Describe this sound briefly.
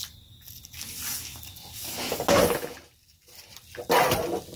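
Handling noise from a gloved hand working the parts: small clicks and rubbing.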